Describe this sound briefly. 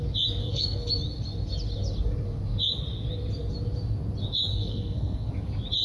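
Small birds chirping outdoors.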